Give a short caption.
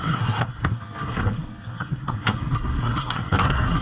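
Fast shallow river water rushing and splashing around the bow of an inflatable kayak running a rocky riffle. There is a loud low rumble and frequent short sharp splashes and knocks against the hull.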